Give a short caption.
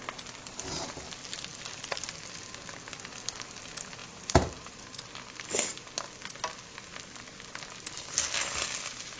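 Fried rice and beaten egg sizzling in a hot steel wok while a wooden spatula stirs and tosses it, scraping and knocking against the pan.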